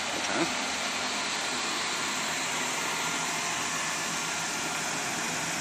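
MAN truck's engine running steadily to drive its hydraulic loader crane, which is lowering a heavy underground waste container.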